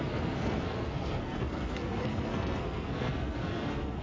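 Steady rumble of a car driving at speed, heard inside the cabin: tyre and road noise mixed with wind against the car in a dust storm.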